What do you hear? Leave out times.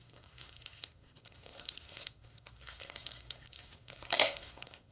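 Thick, creamy slime with small foam beads being squished, folded and stretched by hand, giving irregular sticky crackles and bubble pops.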